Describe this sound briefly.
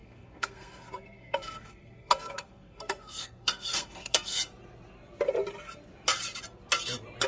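Metal spoon stirring, scraping and clinking against a stainless steel saucepan while meatballs in tomato sauce are spooned out. The first part is quieter with a faint steady hiss.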